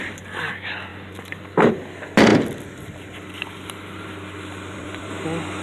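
Two heavy knocks about half a second apart, the second the louder, then a steady low hum.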